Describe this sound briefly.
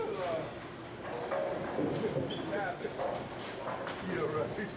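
Bowling alley sound: continuous background chatter of bowlers, broken several times by the thud and crash of bowling balls hitting the lanes and pins.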